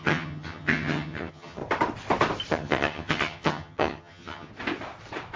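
Sharp wooden knocks and clacks, about a dozen at uneven intervals, as bamboo tongue-and-groove floorboards are set down and tapped into place.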